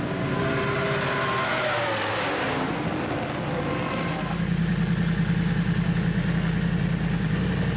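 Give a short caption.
Honda superbike engine blipped in the pit lane, its revs rising and falling several times.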